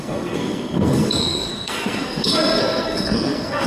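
A badminton rally on a wooden court: sharp racket-on-shuttlecock hits, the loudest about two and a half seconds in, with high sneaker squeaks on the varnished floor in between.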